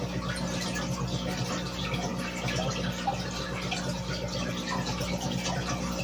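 Aquarium sponge filters and air bubbles trickling steadily, with many small pops as bubbles break at the water surface, over a steady low hum from the air pump.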